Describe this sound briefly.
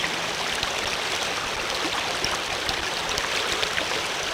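A running stream: a steady, even rush of water.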